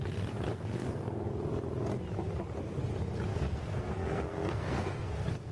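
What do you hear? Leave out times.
A procession of large touring motorcycles riding slowly past one after another, their engines making a loud, steady low rumble.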